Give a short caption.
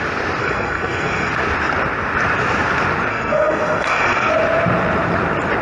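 Ice hockey rink ambience.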